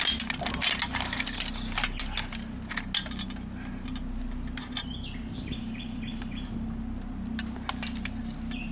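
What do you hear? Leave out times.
Small metal objects clinking and jangling.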